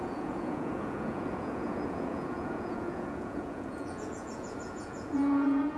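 Distant jet engine noise, a steady rush, from an Airbus A350-900 with Rolls-Royce Trent XWB engines rolling along the runway. A horn honks twice in short blasts about five seconds in.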